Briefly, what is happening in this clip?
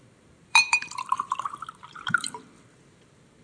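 Water poured from a plastic bottle into a glass, the pitch rising as the glass fills.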